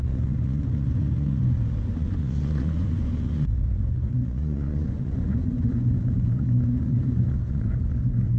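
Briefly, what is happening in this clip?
Toyota Supra's 2JZ-GTE turbocharged inline-six running as the car rolls slowly.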